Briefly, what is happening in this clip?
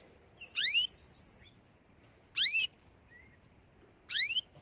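Canary calling.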